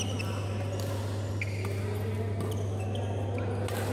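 Badminton rackets striking a shuttlecock in a fast rally: several sharp hits about a second apart, with short shoe squeaks on the court mat. A steady low hum runs underneath.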